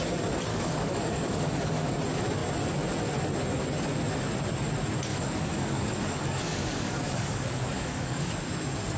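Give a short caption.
Steady low mechanical rumble, like a running engine.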